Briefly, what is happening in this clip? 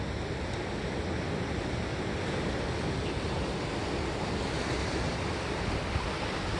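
Pacific Ocean surf.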